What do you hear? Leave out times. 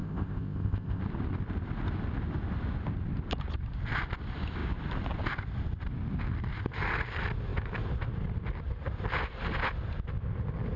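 Wind buffeting the microphone of an action camera on a kiteboard racing across choppy water, a steady rumble.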